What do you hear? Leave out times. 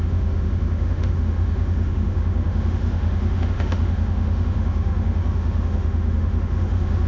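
ATV engine idling steadily.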